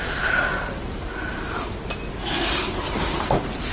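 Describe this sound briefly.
A woman breathing in and out through a cigarette in a small room, a few soft breathy draws and exhales of smoke.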